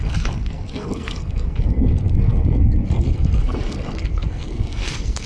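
Muddy flash-flood water rushing, a steady noisy wash with a heavy low rumble from wind buffeting the microphone.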